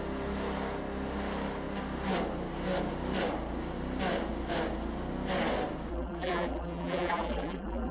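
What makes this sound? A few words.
forage chopper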